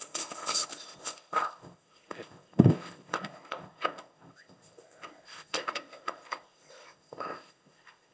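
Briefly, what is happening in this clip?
Metal clinks, scrapes and knocks of a spanner working a fuel-line fitting on a stopped diesel engine's injection pump.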